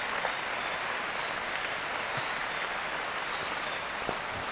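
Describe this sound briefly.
Light rain, a drizzle, falling steadily on the leaves of banana plants and palms: an even hiss with a few faint single-drop ticks.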